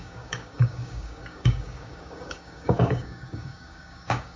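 Wooden rolling pin rolling out paratha dough on a wooden board, giving sharp knocks against the board at irregular spacing, about one a second.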